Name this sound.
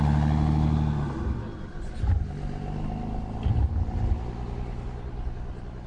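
car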